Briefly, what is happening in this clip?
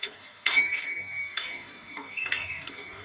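A series of sharp metallic clicks and clinks, some leaving a brief ringing tone, as parts are fitted by hand into a drill press chuck.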